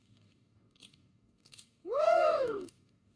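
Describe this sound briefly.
Light clicks and taps of small die-cast toy train engines being picked up and set down on plastic track.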